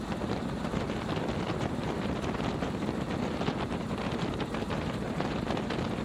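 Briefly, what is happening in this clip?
Boeing Stearman biplane's radial engine running steadily at low taxi power, with propeller noise.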